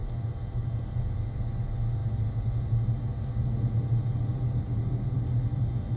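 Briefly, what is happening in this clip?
Truck engine running steadily at low speed, heard from inside the cab as a constant low rumble with a faint hum above it.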